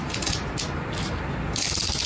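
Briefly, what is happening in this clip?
A seam ripper cutting the red thread stitches of an official Major League baseball's cowhide cover, each stitch giving way with a short, sharp snap. The snaps come at irregular intervals.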